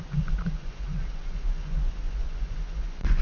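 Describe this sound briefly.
Low steady hum of RIB outboard engines idling.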